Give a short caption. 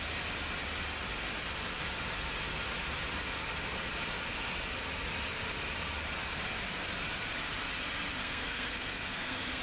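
Roller die (micro rolling cassette) wire drawing machine running steadily: a constant loud machine noise with a strong hiss, without pauses or changes.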